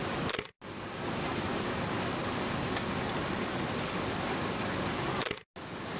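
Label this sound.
rushing noise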